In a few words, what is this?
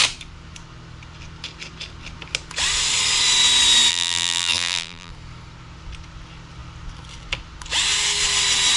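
electric screwdriver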